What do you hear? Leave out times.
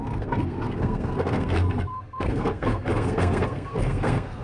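Glider's takeoff roll on grass.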